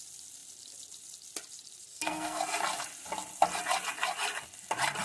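Minced garlic frying in melted butter in a metal pot, with a steady high sizzle. About two seconds in, a metal ladle starts stirring and scraping the garlic around the pot, louder than the sizzle.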